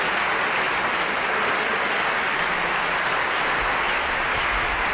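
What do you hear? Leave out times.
Audience applauding steadily, a dense even clapping.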